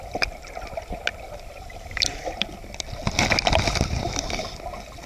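Water heard from a camera held underwater: muffled sloshing and gurgling with scattered sharp clicks and crackles, which come thick and fast for about a second around three and a half seconds in.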